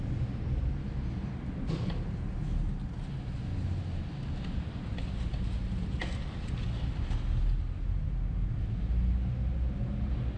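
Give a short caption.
Steady low rumble, with a few short sharp clicks of hands and parts being handled.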